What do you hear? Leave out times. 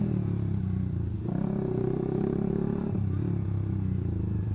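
Suzuki GSX-R150's single-cylinder engine running through a WRX GP5K1 aftermarket full-system exhaust as the bike slows.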